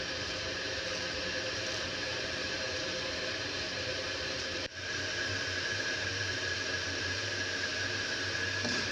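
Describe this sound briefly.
Steady hiss of cauliflower frying in a metal karahi on a gas stove.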